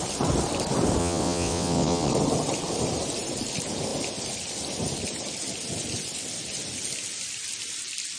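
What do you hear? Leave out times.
Steady rain falling during a thunderstorm.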